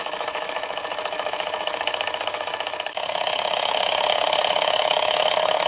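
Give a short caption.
Small kit-built hot-air Stirling engine, fired by a spirit burner and lubricated with graphite powder, running.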